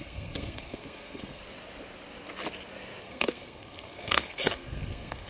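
Footsteps crunching through dry leaf litter and twigs, with handling and wind rumble on the helmet-mounted camera. Several sharp snaps or knocks come through, the loudest a pair about four seconds in.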